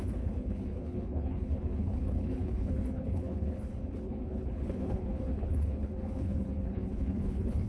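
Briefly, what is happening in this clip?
Interior of an intercity seated bus at highway speed.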